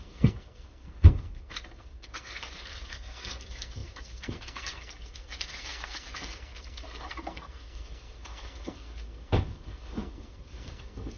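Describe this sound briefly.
Handling noises at a work table.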